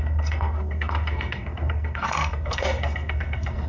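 Light clicks and taps of metal parts being handled as the GM TH400's low-reverse servo piston and cover are set into the transmission case bore, with two sharper clicks about two seconds in. A steady low hum runs underneath.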